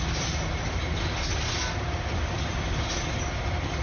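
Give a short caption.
Cabin ride noise of a 2006 Blue Bird Ultra LF CNG transit bus under way: its Cummins Westport natural-gas drivetrain gives a steady low drone with a faint whine that slowly rises and falls. Scattered short rattles and knocks from the body come through.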